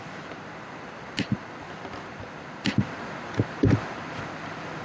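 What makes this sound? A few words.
clicks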